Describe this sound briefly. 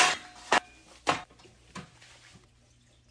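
White metal folding step stool clattering as it is carried and set down on a wooden floor.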